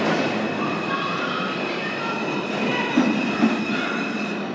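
R160A subway train pulling out of the station, its steel wheels squealing on the rails over a steady rumble. Two sharp clacks come a little past three seconds in as the cars run over the track.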